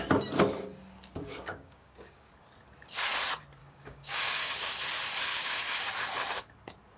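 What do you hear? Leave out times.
Metal clicks, knocks and scrapes from hands working around a cast iron engine cylinder clamped in a milling-machine vise.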